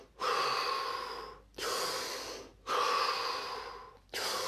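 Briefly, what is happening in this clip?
A man taking loud, deliberate deep breaths through the mouth, in and out one after another.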